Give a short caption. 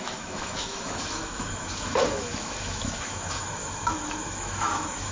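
A metal ladle clinking against a steel pot and a ceramic bowl as a milky liquid is ladled and stirred, with light sloshing.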